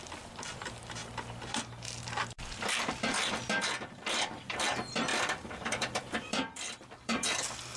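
Hand ratchet wrench clicking in short irregular runs as bolts are run in to fix grill-guard mounting brackets to the van's frame, the clicks coming thicker from about two seconds in.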